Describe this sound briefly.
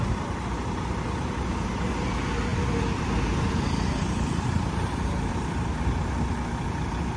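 Heavy diesel trucks and highway traffic running steadily.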